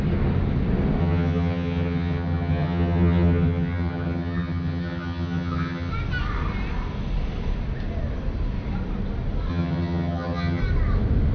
大同公園, Datong Dist., Taipei City - in the Park
in the Park, Child, The plane flew through, Traffic sound
Taipei City, Taiwan